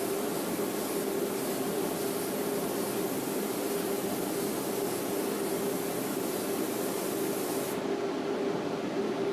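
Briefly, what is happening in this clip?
Compressed-air spray gun hissing steadily as it sprays stain, with a steady hum beneath.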